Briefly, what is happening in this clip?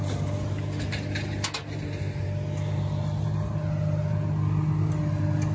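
A vehicle engine idling steadily.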